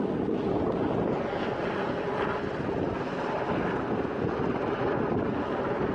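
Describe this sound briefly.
Westland Sea King helicopter in low display flight: a steady rapid beat of the main rotor over the whine and rush of its twin turboshaft engines, swelling and easing a little as it turns and passes.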